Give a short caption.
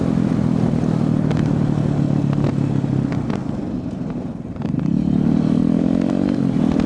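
Royal Enfield Thunderbird's single-cylinder engine running while riding, its pitch rising and falling with the throttle.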